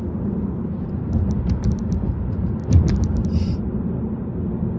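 Road and engine noise inside a moving car's cabin: a steady low rumble, with a few light clicks in the middle and a single thump about three seconds in.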